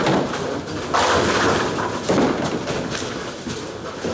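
Bowling alley din: bowling balls rolling and pins crashing on the lanes, with sudden heavy thuds about a second in and again about a second later.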